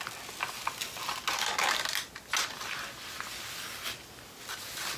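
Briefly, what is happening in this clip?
Plastic cover film on a diamond-painting canvas being peeled back and pressed flat by hand. It is quiet, intermittent crinkling and rustling, with a few sharp crackles and clicks and two longer rustles.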